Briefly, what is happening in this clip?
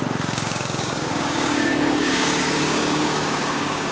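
A motor vehicle driving past.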